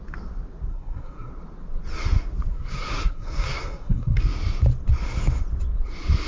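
A hiker breathing hard, with heavy, rhythmic breaths about one every three quarters of a second starting about one and a half seconds in, over low thumps and rumble on the body-worn camera's microphone.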